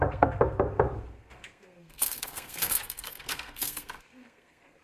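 A quick run of even knocks, about five a second, stopping about a second in. Then, after a short pause, bright metallic jangling for about two seconds, like keys or coins being shaken.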